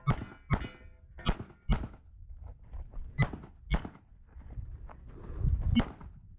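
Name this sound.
pistol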